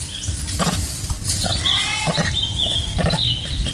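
Macaques giving a few short, high squeaky calls in the second half, over scattered crunches and clicks of dry leaves being moved.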